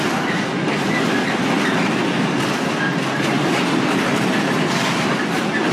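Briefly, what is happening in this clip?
Loaded container wagons of a long intermodal freight train rolling steadily past. The sound is a continuous rumble with the repeated clatter of wheels over rail joints.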